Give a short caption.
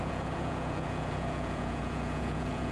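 Small boat motor running at a steady cruising speed, with the hum of water spray along the hull.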